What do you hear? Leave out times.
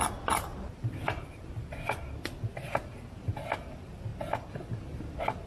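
Knife chopping vegetables on a wooden chopping board.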